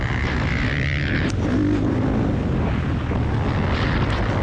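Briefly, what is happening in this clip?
Motocross bike engine racing, heard close from an onboard camera: the pitch rises and falls again and again as the throttle is opened and closed, over steady noise.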